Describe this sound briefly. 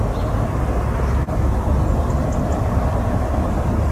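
Steady outdoor background rumble, with a few faint, very short bird chirps scattered through it.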